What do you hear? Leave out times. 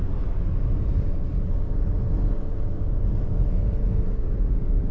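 Steady road noise inside a moving car at motorway speed: a constant low rumble of tyres and engine.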